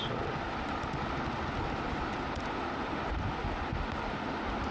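Steady background noise, a hiss and low rumble, with a faint click about two and a half seconds in.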